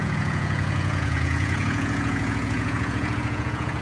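Old Ford truck's engine idling steadily.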